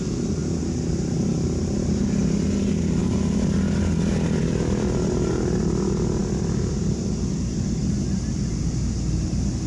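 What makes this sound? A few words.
engine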